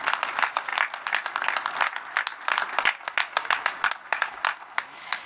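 A small audience clapping, the separate hand claps distinct rather than blended into a roar; the clapping stops just before the end.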